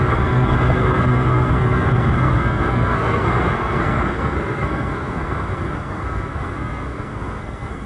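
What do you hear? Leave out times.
Rusi Gamma 200 motorcycle's engine and exhaust at high speed, the note climbing slowly in pitch.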